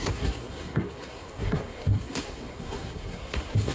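Soft, irregular thumps on carpeted stairs as a toddler climbs them on hands and knees, with an adult stepping up behind.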